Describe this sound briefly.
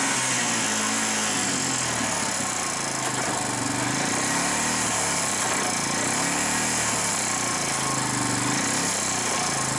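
Honda Rancher ATV engine running, coming in suddenly and holding steady at idle.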